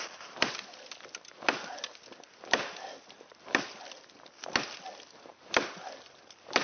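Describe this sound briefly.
A small parang chopping a frozen ash branch about 6 cm thick.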